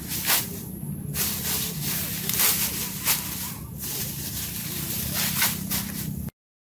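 Bamboo poles knocking as they are handled, then leafy branches rustling as they are piled over a lashed bamboo-pole grid, with a few sharp knocks over a steady low hum. The sound cuts off suddenly near the end.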